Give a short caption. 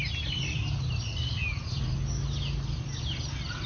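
Outdoor ambience of many small birds chirping and twittering, over a steady high-pitched whine and a low rumble.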